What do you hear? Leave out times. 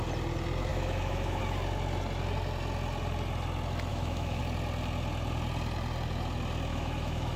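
JCB backhoe loader's diesel engine running steadily as the machine works through shallow floodwater.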